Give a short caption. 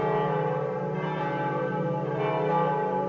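Swung church bells from a peal of five bronze bells tuned D, E, F sharp, G and A, cast or recast by Pruneri of Grosio in 1901, ringing together. Their strokes overlap in a continuous, uneven clangour of ringing tones.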